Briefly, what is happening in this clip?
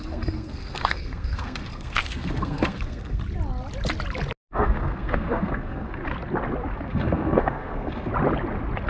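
Kayak paddling on calm water: paddle blades dipping and splashing in irregular strokes, with water sloshing along the hull and a low rumble of wind on the microphone.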